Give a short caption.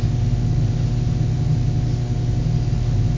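Steady low electrical hum with a faint higher tone, the room tone of an interrogation-room recording.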